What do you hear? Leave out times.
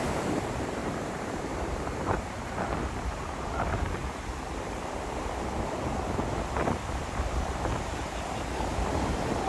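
Surf washing onto the beach, with wind buffeting the microphone.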